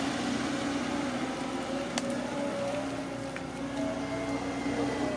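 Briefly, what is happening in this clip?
Caterpillar long-reach excavator's diesel engine running steadily at work.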